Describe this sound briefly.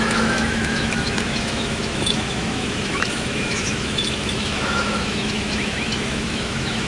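Outdoor ambience.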